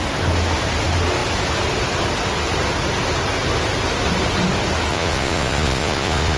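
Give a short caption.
Steady heavy rain falling outside, a continuous even hiss.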